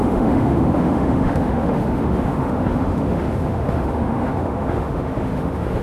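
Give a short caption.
Traffic noise on a snowy city street.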